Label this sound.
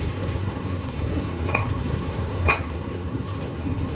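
frying rice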